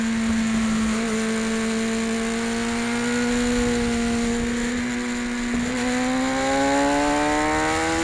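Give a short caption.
Sport motorcycle engine heard from the bike itself at speed on a race track.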